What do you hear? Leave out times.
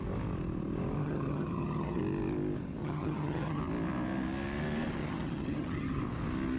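2023 Yamaha YZ250F's four-stroke single-cylinder engine being ridden hard.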